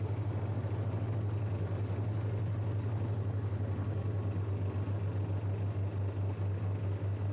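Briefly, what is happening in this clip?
Small engine of a John Deere riding lawn tractor running steadily under way, heard close up from the machine itself.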